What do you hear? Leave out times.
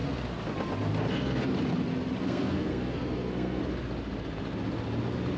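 Side-by-side UTV heard from its seat while driving along a dirt trail: a steady low engine drone with road and wind noise.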